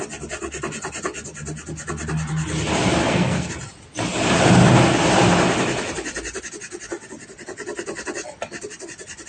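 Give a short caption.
Soft 10B graphite pencil shading on paper: quick back-and-forth scratching strokes.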